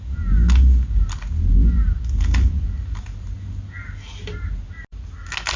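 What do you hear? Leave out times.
A stickerless 3x3 speed cube being turned by hand: separate plastic clicks of layer turns.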